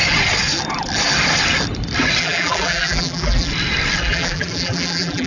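Spinning reel being cranked, its gears whirring as line is wound in.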